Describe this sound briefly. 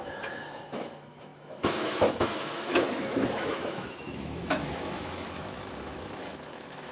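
Triumph NTB-550 tire changer demounting a large mud tire: a few clanks of the bar and tire first.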